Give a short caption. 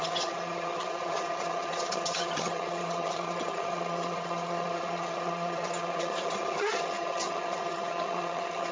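Light clicks and taps of hands handling laptop parts, the metal chassis frame and ribbon-cable connectors, scattered throughout.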